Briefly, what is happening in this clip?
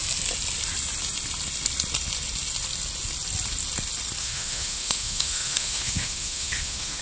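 Beef steak with butter and garlic sizzling in a cast-iron grill pan over a wood fire.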